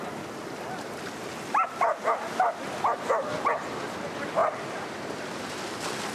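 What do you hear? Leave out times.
German shepherd puppy barking at the incoming waves.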